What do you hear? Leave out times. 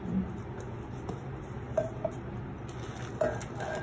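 Scattered clinks and knocks of a stainless steel plate against a steel mixer-grinder jar as a hand pushes chopped coconut, herbs and spices off the plate into the jar.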